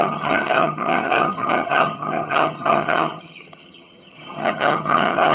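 Indian ringneck parrot making scratchy, rasping sounds at close range, in two stretches with a short pause about three seconds in.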